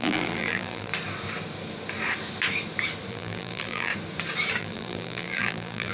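A metal spoon stirring cornflour into water in a steel bowl, scraping and clinking against the bowl in short irregular strokes as the cornflour dissolves into a slurry.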